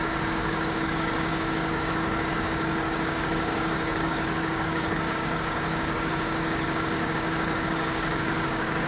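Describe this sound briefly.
Perkins-engined 500 kVA diesel generator set running steadily at constant speed, a loud even drone with a constant hum at one pitch.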